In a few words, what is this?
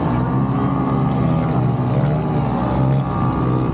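boat engine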